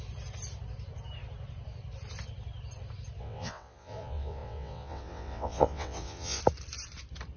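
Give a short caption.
Potato and onions being peeled and sliced by hand against a boti, a fixed upright curved blade.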